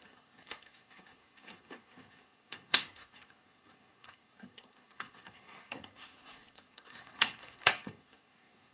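Small clicks and taps of a circuit board and metal chassis being handled as the board is pressed back onto its standoffs. A sharp click comes about two and a half seconds in and two more close together near the end.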